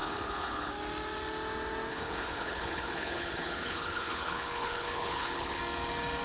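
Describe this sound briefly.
Scale RC model helicopter with a Hughes 500 fuselage.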